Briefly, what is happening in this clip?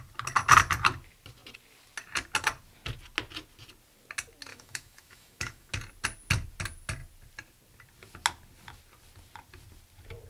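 Handling noise from fitting a fly line's shipping spool onto a wooden line winder and moving the metal fly reel on it.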